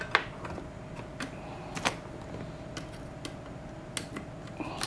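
Scattered light clicks and taps, about seven at irregular intervals, from a USB cable and small parts being handled on the workbench, over a faint steady hum.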